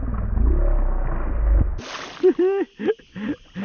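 A deep, muffled rumble for about two seconds with the higher sounds cut away, then a brief splash as a hooked fish thrashes at the surface, with a man's short excited calls over it.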